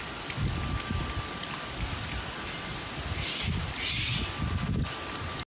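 Watering spray hissing and pattering on sago palm fronds, with several low thumps, the loudest about four and a half seconds in. It cuts off suddenly near the end.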